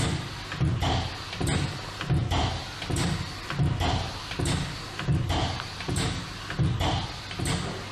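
Two-colour pad printing machine running its automatic cycle: its pneumatic cylinders knock and release short hisses of air in a steady rhythm, about one stroke every three quarters of a second.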